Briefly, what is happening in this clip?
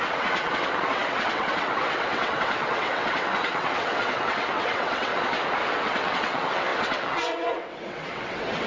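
Electric commuter train cars passing close and fast, a loud rush of wheels on rail with clatter over the joints.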